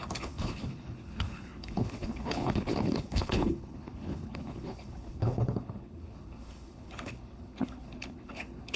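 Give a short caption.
Metal key ring pliers clicking and tapping on a Smith Premier typewriter key while a key ring is pressed back on.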